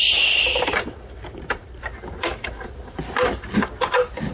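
A short hissing burst that fades over about a second, then scattered small clicks and taps of die-cast toy cars being moved across a plastic Hot Wheels playset.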